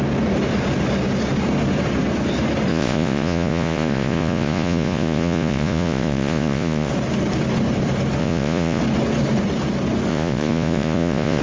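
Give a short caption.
Engine running steadily: a loud, even, low drone that holds one pitch throughout.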